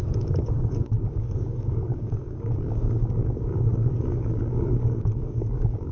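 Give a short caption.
Rumble and wind noise of a mountain bike ridden fast down a dirt singletrack, picked up by a camera mounted on the bike.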